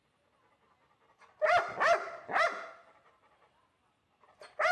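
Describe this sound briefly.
Yellow Labrador retriever barking in three bursts of quick barks.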